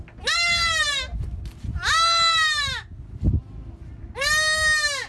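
Young goat kid bleating loudly three times, each call about a second long, rising and then falling in pitch, the distress calls of a kid restrained by its hind legs. A short low knock comes between the second and third bleats.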